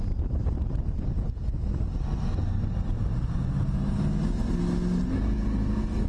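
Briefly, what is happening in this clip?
Chevrolet Camaro engine and road noise heard from inside the cabin while driving.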